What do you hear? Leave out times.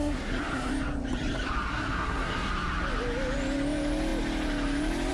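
Twin-turbo 5.3-litre V8 of a Corvette C6 drift car revving up and down through a drift, with the tyres skidding, heard from inside the car.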